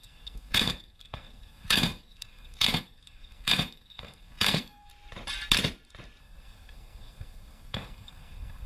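Seven shotgun shots fired about a second apart, each a sharp blast with a brief ringing tail. After them come only softer clicks and scuffs.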